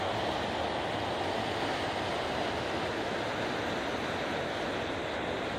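Norfolk Southern freight train of autorack cars rolling steadily past, a constant rushing noise of wheels and cars on the rails.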